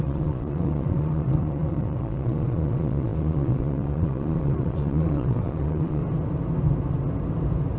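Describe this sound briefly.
A car running at low speed, heard from inside the cabin: a steady low engine hum with road noise.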